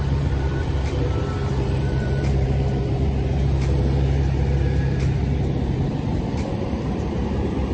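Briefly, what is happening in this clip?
Piston engine and propeller of a single-engine light aircraft, a steady drone heard from inside the cabin in flight.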